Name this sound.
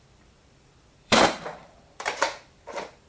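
dart blaster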